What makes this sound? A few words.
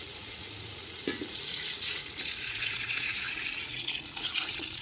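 pouring water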